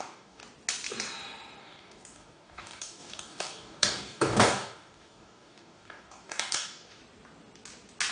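Boiled shellfish shell being cut and cracked apart by hand: a string of sharp cracks and snaps, the loudest about four and a half seconds in.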